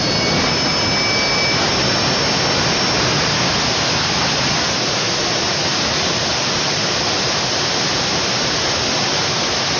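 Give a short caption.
General Electric J79 turbojet running at high power, a loud steady jet roar.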